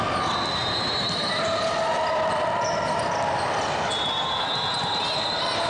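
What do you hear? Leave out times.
Basketball game sounds: a ball bouncing on the court against a steady background of players' and spectators' voices.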